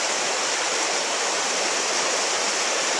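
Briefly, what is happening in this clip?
River rapids rushing steadily as fast water breaks white over rocks and boulders.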